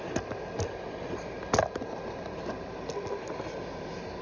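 Handling noise of a phone being picked up and moved: a few sharp knocks and taps, the loudest just under one and a half seconds in, then softer rubbing, over a steady low hum.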